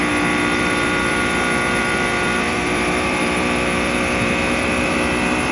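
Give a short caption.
Bryant Evolution heat pump outdoor unit running steadily, a constant hum of several steady tones from its compressor and fan while it is being charged with R-410A refrigerant.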